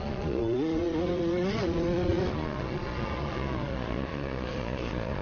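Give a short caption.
65cc two-stroke motocross bike engine running under load, heard from the bike.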